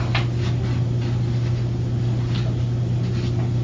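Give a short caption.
Pages of a hardcover picture book being turned by hand: short, faint paper rustles and slides over a steady low hum.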